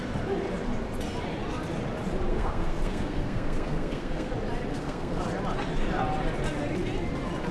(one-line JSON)
{"title": "Perugia, Italy - open restorant in front of umbria hotel", "date": "2014-05-23 13:25:00", "latitude": "43.11", "longitude": "12.39", "altitude": "480", "timezone": "Europe/Rome"}